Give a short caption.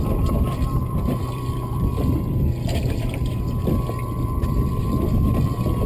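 Wind buffeting the microphone and water sloshing against a small boat's hull, with a thin steady high whine throughout and a few light knocks as a plastic cooler lid is opened.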